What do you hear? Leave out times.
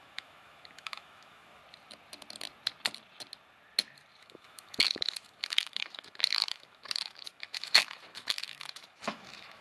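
Plastic shrink-wrap seal being torn and peeled off the cap of a plastic dressing bottle.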